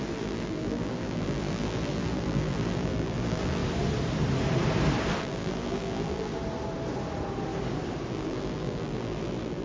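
Wind and sea surf: a steady rushing noise that grows louder and then drops abruptly about five seconds in.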